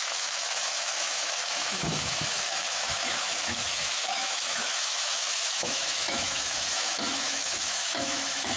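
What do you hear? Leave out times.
Shredded cabbage and carrot sizzling steadily as they are stir-fried in a wok.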